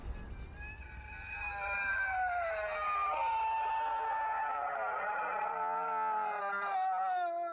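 A man's long, anguished scream, wavering up and down in pitch and held for several seconds before it cuts off abruptly near the end. A low rumble sits underneath and fades out partway through.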